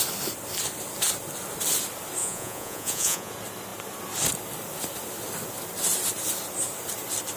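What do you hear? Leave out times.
Scattered light clicks, taps and short rustles of things being handled close to the microphone.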